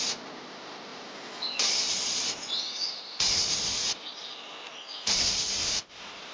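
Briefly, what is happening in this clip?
Small trowel scraping and scooping damp, gritty sand-cement mix into a small bowl.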